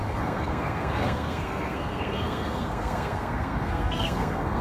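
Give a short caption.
Steady outdoor background noise.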